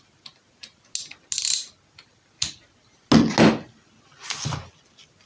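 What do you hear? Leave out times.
Hand tools and small metal engine parts being handled on a wooden workbench: scattered, irregular metallic clinks and clanks as tools are picked up, set down and used on a motorcycle engine.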